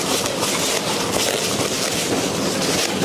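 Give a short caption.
Crumpled tissue paper lining a whelping box rustling and crackling steadily under a Rottweiler in labour as she shifts, turns and squats.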